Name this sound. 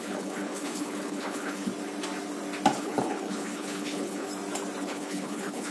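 kitchen tap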